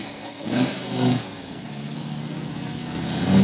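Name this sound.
car engine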